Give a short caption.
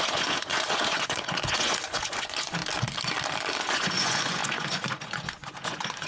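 A silver-lined plastic blind-box bag crinkling and tearing as hands open it, with small plastic model-kit parts clicking and rattling as they tumble out.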